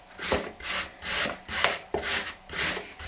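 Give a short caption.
A peeled apple being grated on the biggest holes of a metal box grater.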